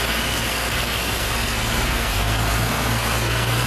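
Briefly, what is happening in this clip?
Heavy diesel engine of earthmoving machinery running steadily under load.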